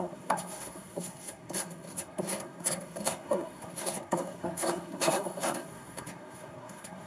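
Brass fire-hose nozzles being handled and set down on a metal diamond-plate step: a quick run of metal clinks and scrapes, some ringing briefly, that dies away near the end.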